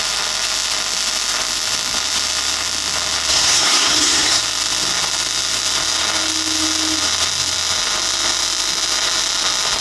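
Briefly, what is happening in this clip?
Electric arc welder laying a continuous fillet weld on a steel T-joint: the arc makes a steady, loud crackling hiss without a break.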